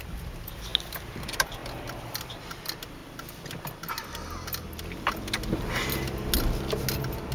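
Low rumble of a car heard from inside the cabin, with scattered light clicks and taps at irregular moments.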